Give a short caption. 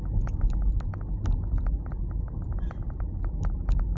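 Car driving, heard from inside the cabin: a steady low road and engine rumble.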